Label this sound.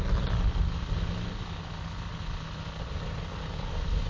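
drag racing car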